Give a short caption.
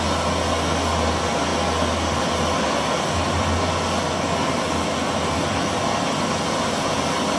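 Handheld gas torch flame hissing steadily while it heats a bronze casting at a filler rod, a brazing joint being made.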